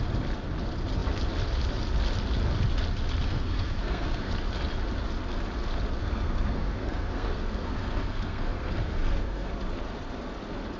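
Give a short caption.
Wind buffeting the microphone of a camera riding on a moving bicycle: a steady, dense low rumble.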